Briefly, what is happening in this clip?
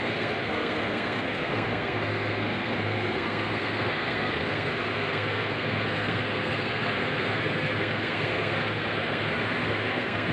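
Steady, loud din of polyester popcorn production machinery running, with a low hum underneath.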